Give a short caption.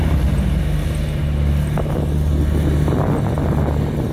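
Kubota DC-105X rice combine harvester's diesel engine and machinery running steadily at close range.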